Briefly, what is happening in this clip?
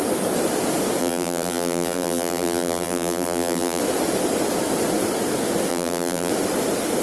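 Mountain river rushing over boulders in a small cascade: a steady, unbroken roar of white water.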